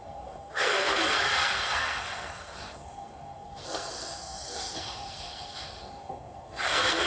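A woman doing a deep-breathing exercise, drawing long breaths in through the nose and out through the mouth. Two loud exhalations come about a second in and near the end, each starting suddenly and fading over about two seconds, with a fainter breath between them.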